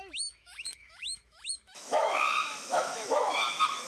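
Short, sharp, high-pitched squeaks with hooked rising pitch. About two seconds in they give way to louder, rough, barking animal calls in short pulses.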